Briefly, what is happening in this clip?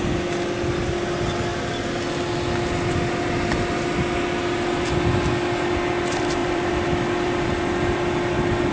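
Light propeller aircraft engine droning steadily overhead, one even tone whose upper sound slowly sweeps as the plane moves. Wind buffets the microphone underneath.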